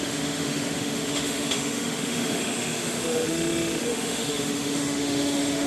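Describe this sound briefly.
Truck-mounted concrete pump running steadily, engine and hydraulics under load as its boom swings, with a held tone.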